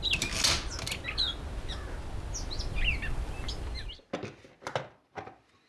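Steady background noise with small birds chirping and one sharp snap about half a second in. About four seconds in it cuts out abruptly, and a few light clicks and knocks follow as a hard plastic case is handled.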